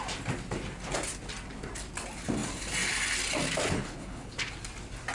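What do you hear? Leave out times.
Classroom handling noise as students get out paper.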